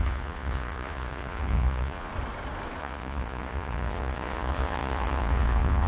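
Outdoor city ambience: a steady hiss of traffic with low rumbles that swell and fade, loudest at the start and again about five and a half seconds in.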